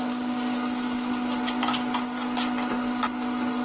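Metal spatula stirring and scraping through a flour-dusted chicken filling in a steel frying pan, with scattered sharp clinks against the pan, over a steady humming drone.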